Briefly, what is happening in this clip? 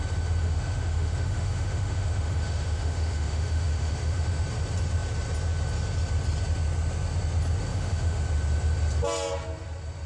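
GE D9-40BBW and EMD SD40T-2 diesel-electric freight locomotives running past close by.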